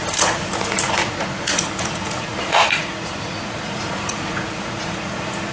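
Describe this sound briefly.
Scattered light clicks and taps from an analog multimeter and its test-lead plugs being handled.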